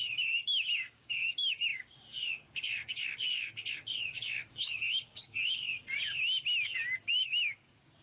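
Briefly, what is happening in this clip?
Chinese hwamei (Garrulax canorus) singing: long, loud runs of rapid, varied sweeping notes.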